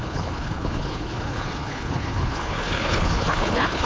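Steady low rumble of street traffic, with a few short falling chirps near the end.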